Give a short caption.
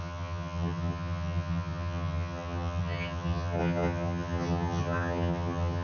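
Fukuoka City Subway Nanakuma Line train coming into an underground station, loudest early on and fading as it slows to a stop beside the platform.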